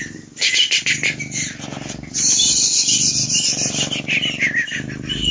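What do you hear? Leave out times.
Domestic cat purring steadily right against the microphone, a low, rapidly pulsing rumble, with its fur rubbing and scratching on the phone.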